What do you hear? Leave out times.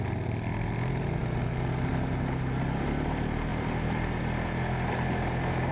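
Off-road vehicle engine running steadily under way on a gravel trail, its pitch stepping down and back up several times as the speed changes.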